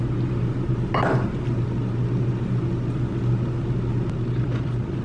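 A metal fork clinks sharply against a bowl once, about a second in, with faint light taps of the fork otherwise, over a steady low hum.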